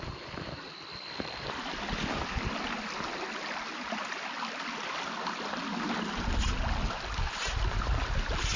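Shallow stream running over a gravel riffle, a steady hiss of moving water. In the last few seconds a low rumble of wind on the microphone joins it.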